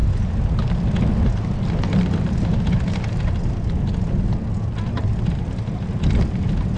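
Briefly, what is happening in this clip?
Wind buffeting the microphone of a moving bike rider, a steady low rumble with a few faint clicks.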